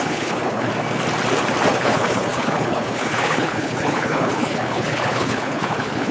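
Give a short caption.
Steady wind and sea waves washing against the rocks of a breakwater, with wind noise on the microphone.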